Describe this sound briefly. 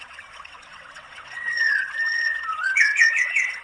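White-rumped shama singing.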